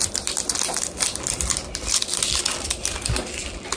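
Crinkly toy packaging being handled and pulled at: a dense, continuous run of sharp crackling rustles.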